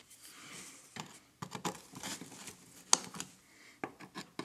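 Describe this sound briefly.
Hand screwdriver working the fasteners of a car's belly pan.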